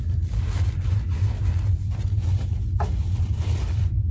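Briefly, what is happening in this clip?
Paper fast-food bags rustling and crinkling in irregular handfuls, as in searching through them for napkins, over a steady low hum.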